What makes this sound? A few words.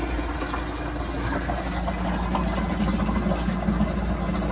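draining water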